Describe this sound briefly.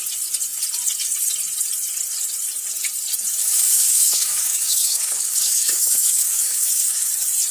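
Sliced onions sizzling steadily as they fry in hot mustard oil in a nonstick wok, with a few light scrapes and taps of a wooden spoon stirring them.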